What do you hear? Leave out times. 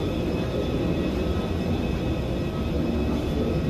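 Steady rumble of a parked airliner, with a faint high whine over it, heard from the aircraft door and jet bridge.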